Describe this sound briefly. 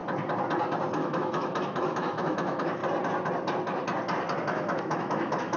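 Wildfire roller coaster train climbing its chain lift hill: the lift chain running with a steady drone under a fast, even clicking.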